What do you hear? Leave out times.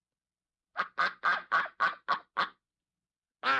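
A duck quacking.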